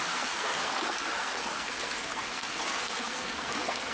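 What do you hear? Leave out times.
Ocean surf ambience: steady wash of waves, rising in three slow swells of surging surf.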